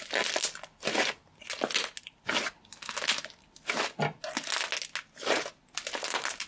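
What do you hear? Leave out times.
Bubbly slime kneaded and squeezed by hand, crackling and popping as trapped air bubbles burst in quick runs of sharp clicks.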